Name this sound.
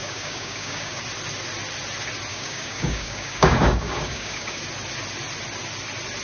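running water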